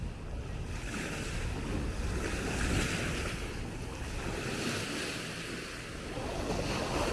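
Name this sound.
waves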